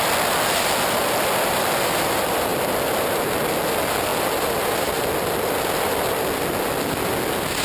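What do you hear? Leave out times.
Heavy wind rush at highway speed on a 2001 Suzuki GSX-R600 sport bike, with the inline-four engine's steady high-revving drone underneath.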